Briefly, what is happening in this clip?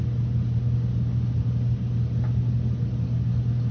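Steady low hum of room tone.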